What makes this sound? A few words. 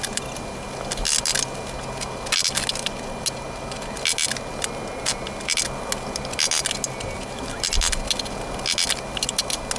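fabric scraping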